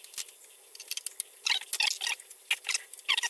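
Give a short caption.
Compressed air hissing steadily from an air blow gun, blasting dirt off a lawnmower engine.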